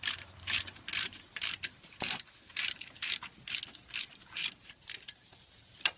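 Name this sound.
ratchet wrench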